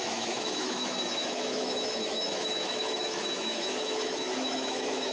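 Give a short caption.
Bagless upright vacuum cleaner running steadily while it is pushed over carpet. The motor's noise carries a constant high whine.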